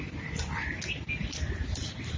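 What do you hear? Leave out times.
Birds chirping in short repeated calls, over a steady low rumble.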